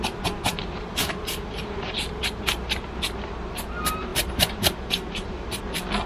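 Bee brush bristles sweeping bees off a honeycomb frame: a quick, irregular run of short brushing strokes, about four a second, over a faint steady hum of bees.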